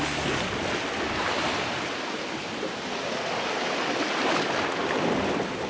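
Wind buffeting the microphone over the steady wash of choppy sea waves.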